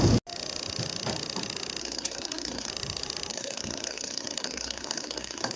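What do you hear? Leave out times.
Steady rushing, rumbling noise of a small amusement-park train ride running on its elevated track, heavy with wind on the microphone.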